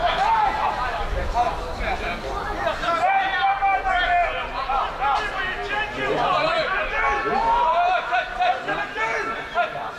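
Several voices talking and calling out at once around a football pitch: overlapping chatter from players and people at the touchline.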